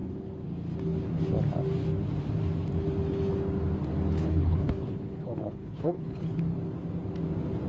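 A steady low mechanical hum with a constant pitch, under a few short spoken words.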